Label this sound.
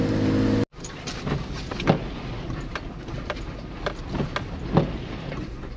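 car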